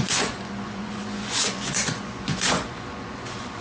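North Face Access 22L backpack opened and shut by hand, its closures giving about six sharp clicks and pops.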